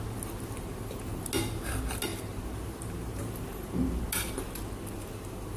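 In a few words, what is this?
spoon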